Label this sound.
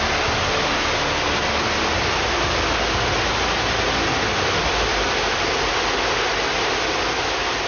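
dam outlet water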